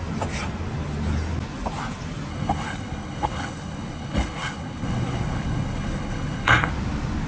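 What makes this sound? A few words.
knife cutting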